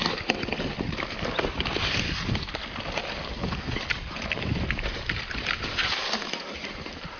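Mountain bike riding downhill over rough dirt and stones: tyres crunching on the trail while the bike rattles and knocks with many quick, irregular clacks over the bumps.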